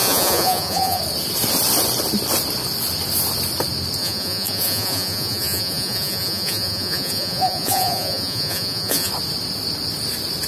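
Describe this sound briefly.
Steady high-pitched drone of forest insects, with a few sharp knocks and scrapes from a digging tool worked in the soil.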